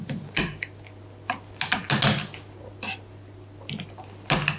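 Whole hazelnuts being crushed under a kitchen knife on a wooden chopping board: a scattering of irregular sharp cracks and knocks as the shells break and the blade meets the board.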